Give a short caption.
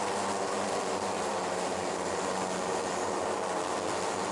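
A pack of Rotax Micro Max cadet karts with 125cc two-stroke engines racing by, many engine notes overlapping and wavering as the drivers work the throttle.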